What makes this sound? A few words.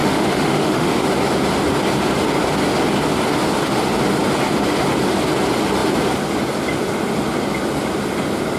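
hail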